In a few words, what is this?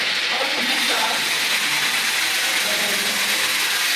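phone microphone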